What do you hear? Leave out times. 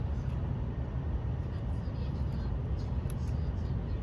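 Steady low rumble of a Shinkansen bullet train heard from inside the passenger cabin.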